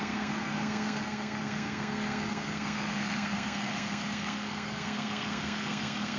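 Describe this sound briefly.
Claas Lexion 7500 Terra Trac combine harvester running steadily while threshing soybeans: its engine and threshing machinery make a loud, even noise with a constant low hum.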